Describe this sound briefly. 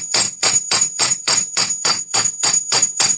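Hammer lightly tapping a ball bearing's inner race onto the shaft of a Craftsman table saw motor armature, pressing the bearing down flush with the shaft end.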